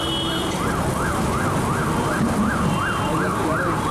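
An emergency-vehicle siren wailing quickly up and down, about three sweeps a second, over a steady hiss of sizzling from the griddle and street noise.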